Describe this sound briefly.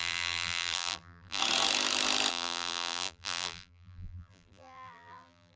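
Cordless drill driving screws into a wooden frame.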